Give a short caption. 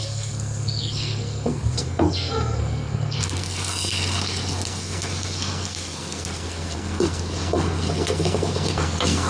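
Kitchen handling sounds: scattered knocks and clinks of clay pots and utensils over a steady low hum.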